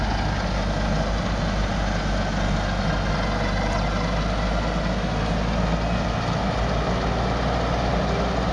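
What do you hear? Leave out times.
Mitsubishi Pajero's engine running steadily at low revs as the vehicle is winched slowly forward through deep mud.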